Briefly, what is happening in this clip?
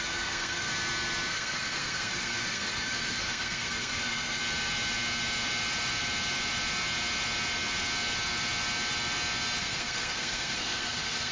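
High-performance catamaran powerboat's engines running flat out: a loud, steady drone with whining tones that climb slowly as the boat accelerates from about 88 to 110 mph, over a constant rush of wind and water.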